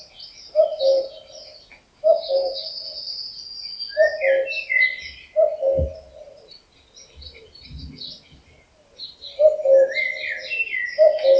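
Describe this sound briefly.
A male common cuckoo calling its two-note "cuck-oo".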